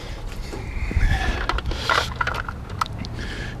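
Handling noise: a low rumble with a few light knocks and scrapes as a plastic tower air purifier is handled and moved about.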